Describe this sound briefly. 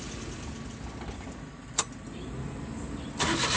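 Car engine idling steadily.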